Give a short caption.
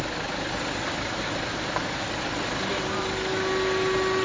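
A vehicle running, with several horn blasts.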